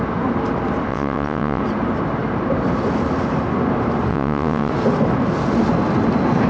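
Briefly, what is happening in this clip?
Cabin noise inside a moving 700 series Shinkansen car.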